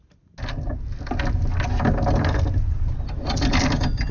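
Anchor chain being hauled aboard by hand, its steel links clanking and rattling over the bow roller without a break. It starts abruptly about half a second in, over a steady low rumble.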